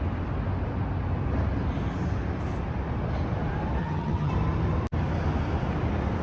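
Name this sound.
ambient noise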